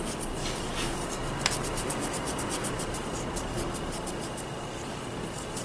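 A cotton pad rubbed briskly back and forth over a gel-polished fingernail to wipe it clean, about eight quick scrubbing strokes a second. The strokes ease off midway and then pick up again, with one sharp click a little over a second in.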